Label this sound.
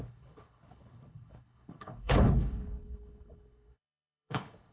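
footsteps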